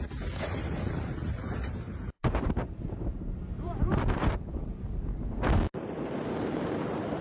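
Loud, rough rushing roar of wind buffeting a phone microphone, heard in three pieces broken by two abrupt cuts. The middle piece, from a boat on the water as the blast's dust cloud rolls in, has the loudest gusts, surging about a third of the way in and again near the second cut.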